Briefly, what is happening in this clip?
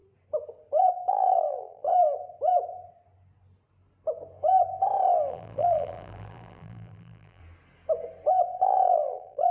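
Spotted dove (tekukur) cooing.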